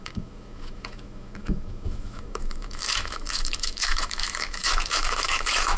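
A few faint clicks of cards being handled, then from about three seconds in a trading-card pack's wrapper is torn open and crinkled by hand for about three seconds.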